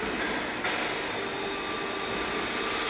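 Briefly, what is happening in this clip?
Overhead crane carrying a metal coil on a C-hook, running with a steady motor whine and rumble.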